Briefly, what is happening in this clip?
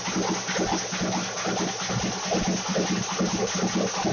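A group of double-headed hand drums played with sticks in fast, dense, even strokes, with a steady low tone underneath.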